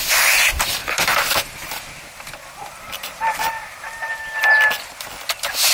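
A rooster crowing faintly, one drawn-out call about three to five seconds in. Around it, brief rustling and soft clicks from hands handling crossbow string close by.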